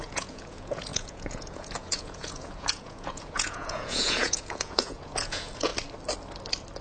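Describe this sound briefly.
Close-miked eating of braised pig trotters: biting and gnawing the skin and meat, with chewing and a steady run of irregular sticky clicks and smacks.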